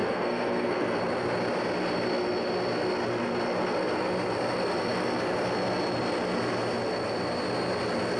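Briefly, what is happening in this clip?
Aircraft engines running steadily and loudly, a constant high whine over a deep hum with little change in pitch.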